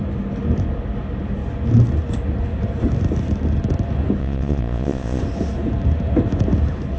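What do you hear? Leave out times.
Train running on rails.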